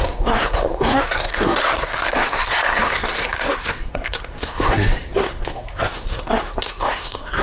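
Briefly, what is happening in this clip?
A person biting and chewing crisp crinkle-cut snack crisps close to a lapel microphone.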